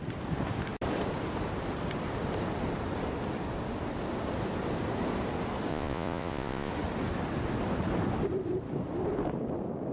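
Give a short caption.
Wind from the airflow of a paraglider in flight buffeting the microphone: a steady rush that swells and dips in gusts.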